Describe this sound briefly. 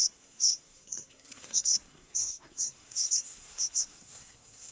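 A group of Arabian babblers mobbing a snake.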